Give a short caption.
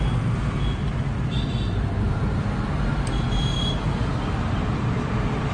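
Steady background rumble of passing road traffic and engines.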